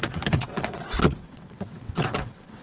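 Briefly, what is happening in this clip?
Rustling, clicks and knocks of objects being handled under a car's dashboard as a cable is pulled out, irregular throughout.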